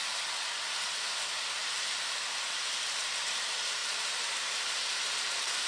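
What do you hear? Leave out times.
HO scale model freight train rolling past, a long string of covered hopper cars: a steady rushing noise of the wheels running on the rails, growing a little louder as the cars pass close.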